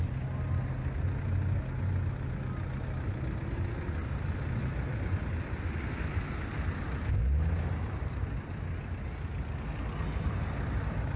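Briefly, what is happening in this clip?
Street traffic: vehicle engines running with a low rumble and the noise of vehicles passing on the road.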